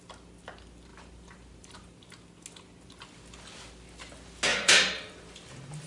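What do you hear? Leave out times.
A dog licking food off a spoon: faint, irregular wet licking and smacking clicks over a low steady room hum.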